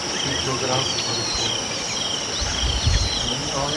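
Insects calling: a steady high-pitched drone with a pulsing chirp about twice a second. Bird whistles come and go over it, and a brief low rumble sounds about three seconds in.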